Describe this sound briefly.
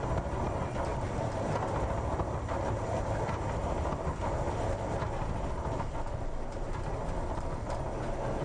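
Steady, loud rumble aboard a cargo ship ploughing through storm seas: the ship's running noise mixed with wind and breaking waves, with light rattling through it.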